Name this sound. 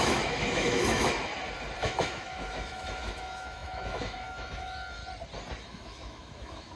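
level crossing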